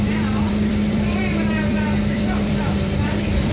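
Alexander Dennis Enviro 400 double-decker bus on the move, heard inside the passenger cabin: a steady, even-pitched drone from the running driveline over a low road rumble, with faint passenger chatter.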